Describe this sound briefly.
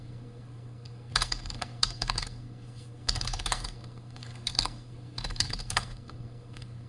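Fast touch-typing on a low-profile backlit computer keyboard.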